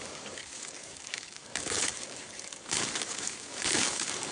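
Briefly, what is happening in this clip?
Irregular rustling and crackling of dry leaves and twigs.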